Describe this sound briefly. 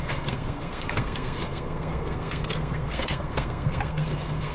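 Clear plastic packaging of a rubber stamp set crinkling and rustling as it is handled.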